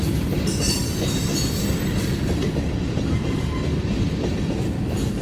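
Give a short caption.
Covered hopper cars of a freight train rolling past: a steady rumble of steel wheels on rail, with short high-pitched wheel squeals and clicks recurring throughout.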